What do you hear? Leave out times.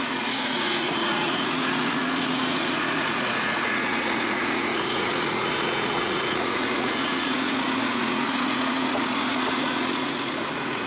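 Small engine of a hydraulic rescue-tool power unit running steadily, pumping the hoses that drive the firefighters' cutting and spreading tools.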